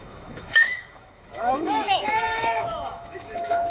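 A metal baseball bat hitting a pitched ball: one sharp, ringing ping under a second in, followed by players shouting.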